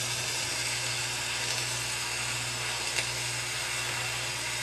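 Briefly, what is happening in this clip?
Electric arc welding a continuous bead on a boat's metal cap rail: a steady hiss with a low hum that starts abruptly.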